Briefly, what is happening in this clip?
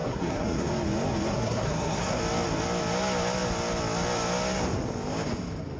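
Dirt Super Late Model race car's V8 engine at racing speed, heard from inside the cockpit.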